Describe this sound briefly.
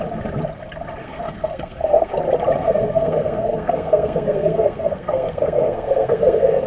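Muffled underwater water noise picked up by a camera submerged in a swimming pool: a fluctuating gurgling rush that surges and dips.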